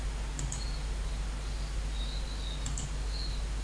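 A few faint computer mouse clicks over a low steady hum: two close together a little over half a second in, and two more about three seconds in.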